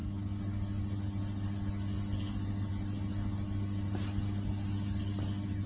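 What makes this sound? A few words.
hum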